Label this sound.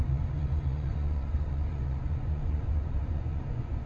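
car engine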